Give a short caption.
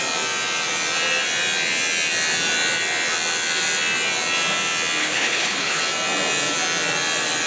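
Corded electric hair clippers running with a steady buzz as they cut through hair.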